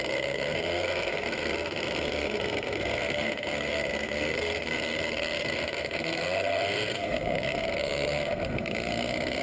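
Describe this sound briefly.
ČZ 250cc two-stroke motocross bike running hard while towing a skier, its engine pitch repeatedly rising and falling as the throttle is worked.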